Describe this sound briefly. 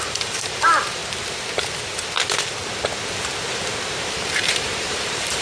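Lone Wolf Harsey T2 Ranger hunting knife cutting meat from a deer carcass.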